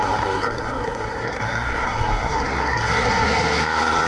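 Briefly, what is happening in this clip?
YD100 two-stroke engine with a window piston, on a motorized bicycle, running steadily.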